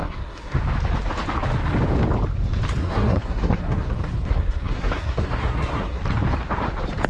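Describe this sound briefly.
Wind buffeting the microphone over the low rumble of mountain bike tyres on a rough trail, with frequent knocks and rattles from the bike.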